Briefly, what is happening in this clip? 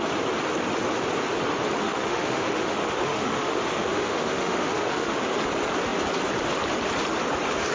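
Shallow rocky river rushing steadily over stones in small rapids.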